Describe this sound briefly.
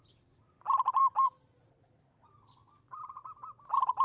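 Zebra dove (local perkutut) singing in full voice.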